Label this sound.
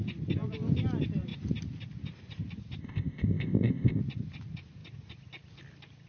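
dog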